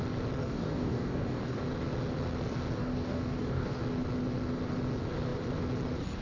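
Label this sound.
motorcycle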